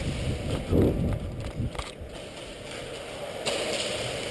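Running footsteps and rattling gear on a concrete floor, heard through a body-worn action camera, with irregular low thumps that are loudest about a second in.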